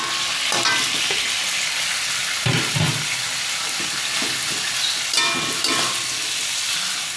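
Soaked glass noodles frying in a wok with green chilli and spice paste, sizzling steadily, while a metal spatula stirs them with several short scrapes and knocks against the pan.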